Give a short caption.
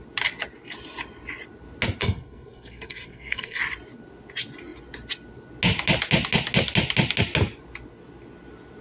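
Spatula scraping and tapping inside a plastic blender cup while scooping out a thick smoothie: scattered faint clicks and scrapes.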